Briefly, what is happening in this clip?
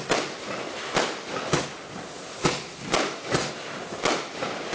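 Pyrogiochi 'Pioggia di Rubini' firework cake firing.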